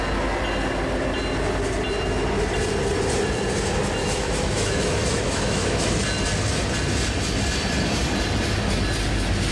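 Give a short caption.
Freight train of covered hopper cars rolling past close by.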